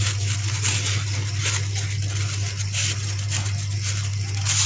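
Crepe paper rustling and crinkling in short irregular strokes as it is wrapped and pinched around the base of a paper rose, loudest near the end, over a steady low hum.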